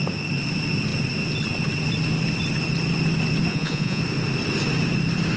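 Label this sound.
vehicle engine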